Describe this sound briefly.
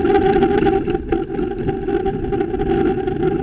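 Steady wind and road noise on a bicycle-mounted camera's microphone while cycling in city traffic, with a steady hum under it and a few light knocks.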